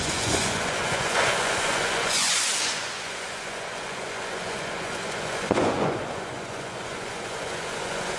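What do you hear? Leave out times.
Firework fountain (a GBV Weco Red Star 5) spraying sparks: a loud, dense hissing with crackle and a few louder surges.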